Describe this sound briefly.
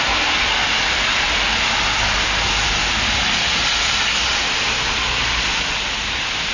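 Traffic on a rain-wet road: tyres hissing on wet asphalt over a steady low rumble.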